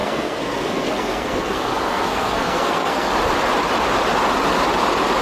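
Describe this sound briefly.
Shallow river rapids rushing over rocks.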